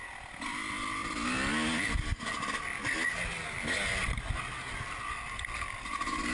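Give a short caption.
Dirt bike engine revving up and down over and over as it is ridden hard on a rough trail, with repeated rising sweeps in pitch as it pulls through the gears. Wind rush and sharp knocks from the bumps sound over the engine on the chest-mounted camera.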